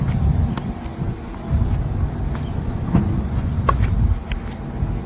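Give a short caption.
Tennis volley practice: a handful of sharp pops as the ball meets the racket strings and the hard court, with shoe scuffs between them.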